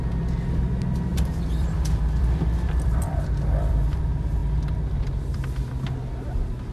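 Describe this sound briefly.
Car engine and road noise heard from inside the cabin while driving slowly.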